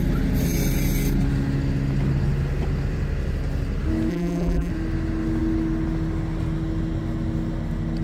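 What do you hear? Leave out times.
Heavy truck engine running steadily.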